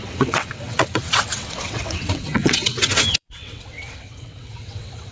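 Irregular clicks and knocks of plastic fishing gear being handled, a tackle basket and its lid, for about three and a half seconds. It then cuts off suddenly, leaving a quieter steady hiss of creekside ambience.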